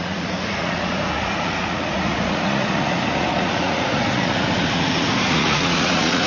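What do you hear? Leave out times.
A passing vehicle.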